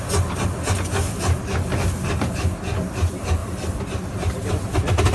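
Miniature steam locomotive struggling to haul its train, heard from a carriage behind: uneven chuffing and steam hiss with a rapid run of chuffs near the end, over the low rumble and clatter of the carriage on the track.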